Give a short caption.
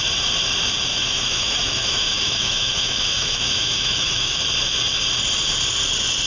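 Liquid nitrogen tank venting cold nitrogen gas with a steady hiss as it cools down after its first fill.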